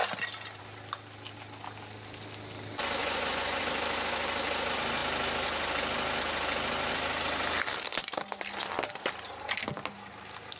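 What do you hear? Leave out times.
Plastic toy vehicles crushed under a car tyre: several bursts of cracking and snapping plastic, between stretches of the car's engine idling steadily.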